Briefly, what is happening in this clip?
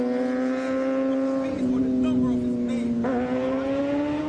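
A passing motor vehicle's engine accelerating through its gears.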